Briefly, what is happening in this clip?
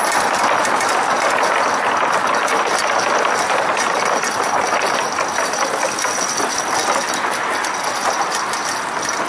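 Bicycle being ridden along a bridge path: steady rolling noise with a dense, irregular clatter and rattle of the wheels and bike over the deck.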